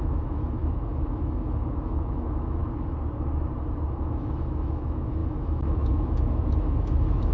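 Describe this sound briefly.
Steady low road and tyre rumble of a car driving at highway speed, heard from inside the car.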